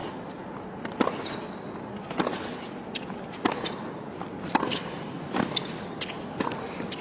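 Tennis rally on a hard court: sharp pops of racquet strikes and ball bounces, about one a second, over a low crowd hush.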